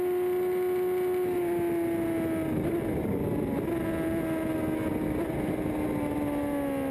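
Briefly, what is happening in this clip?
Suzuki GSX-R600 inline-four engine, heard onboard under hard acceleration: it revs up through the gears.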